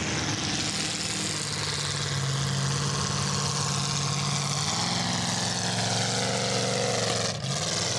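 Mud-bog truck's engine running hard as it plows through a water pit, over the rush of churned water and spray. The engine note steps up about four and a half seconds in, and the sound drops out briefly near the end.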